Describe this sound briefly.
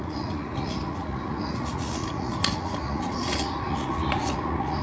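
Small square sheet of origami paper being folded in half and creased by hand: scattered crisp paper rustles and light ticks.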